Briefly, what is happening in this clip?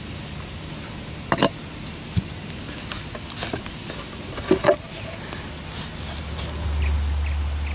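A few sharp knocks of a metal frying pan against a wooden cutting board as the pan is flipped and lifted off the plov.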